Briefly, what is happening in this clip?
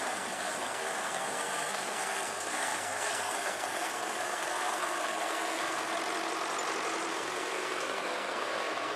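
An engine running steadily.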